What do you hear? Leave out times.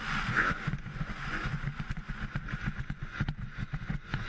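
Motocross dirt bike engines racing on a track, the revs rising and falling repeatedly as the throttle opens and closes through turns, heard from a helmet-mounted camera.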